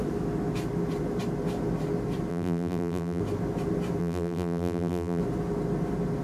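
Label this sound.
paintbrush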